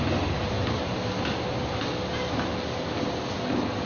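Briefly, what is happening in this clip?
Treadmill running under a walker: a steady motor hum and whine with the regular soft thud of footsteps on the belt.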